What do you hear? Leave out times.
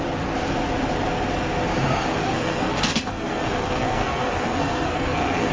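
Steady hum of a stationary light-rail vehicle's onboard equipment and ventilation, heard inside the driver's cab, with a few sharp clicks.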